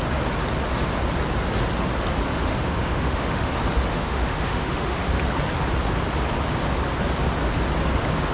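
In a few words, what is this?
stream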